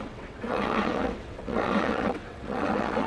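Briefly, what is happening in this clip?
Goat being hand-milked.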